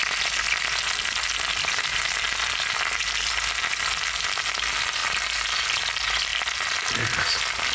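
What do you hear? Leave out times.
Thick wagyu steak sizzling on a grill grate over a campfire: a steady frying hiss with a few sharp crackles.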